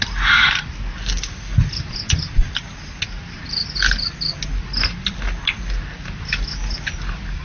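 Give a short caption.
Insect chirping.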